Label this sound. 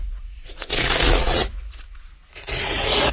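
velcro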